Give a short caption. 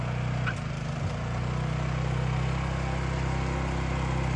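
Patpat (two-wheel tractor) single-cylinder diesel engine running steadily.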